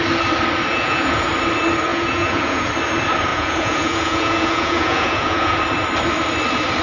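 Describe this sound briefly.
Heavy diesel construction machinery, a rotary bored-pile drilling rig and a crawler crane, running steadily with a constant hum and a high thin whine that slowly drifts up and down in pitch.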